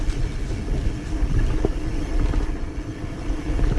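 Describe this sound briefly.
Trail motorcycle engine running while riding an off-road dirt track, with low rumble underneath.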